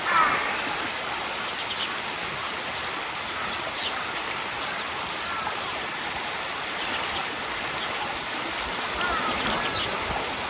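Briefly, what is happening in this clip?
Shallow river flowing steadily over riffles, with occasional short bird calls, crows among them.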